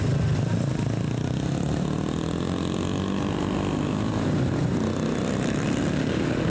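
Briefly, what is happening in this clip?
Engines running steadily and loudly, a low hum whose pitch drifts up and down without stopping.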